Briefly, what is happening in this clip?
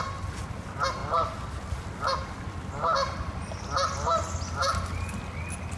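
Geese honking over and over, short calls in quick irregular runs.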